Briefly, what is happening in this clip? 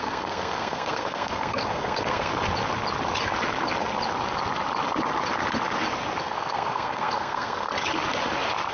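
A metal spoon mixing raw chicken pieces, chopped tomato and spice powder in a metal pan.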